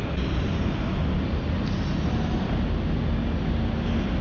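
Steady low rumble of city street noise, with wind on the microphone.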